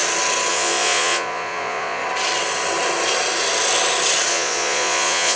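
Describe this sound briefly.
Bandsaw running and cutting small turned wooden handles, a loud, dense, steady noise.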